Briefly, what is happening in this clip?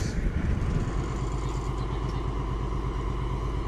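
MÁV M41 diesel-hydraulic locomotive's engine running steadily as it hauls a train of rail-laden flat wagons away.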